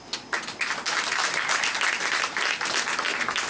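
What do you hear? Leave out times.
Audience applauding.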